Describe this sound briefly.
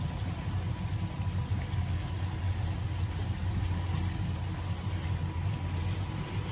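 Motorboat engine running steadily under way.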